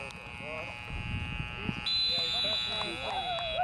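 A long, steady high-pitched tone, joined about halfway through by a second, higher and louder tone, with voices shouting underneath.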